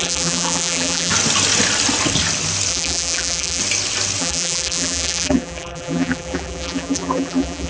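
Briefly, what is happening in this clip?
Spoonfuls of gram-flour (besan) pakora batter sizzling in hot frying oil.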